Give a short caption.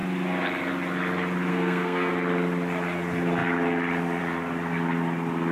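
Narrowboat diesel engine running steadily at low revs.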